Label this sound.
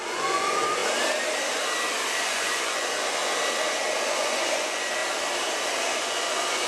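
hair dryer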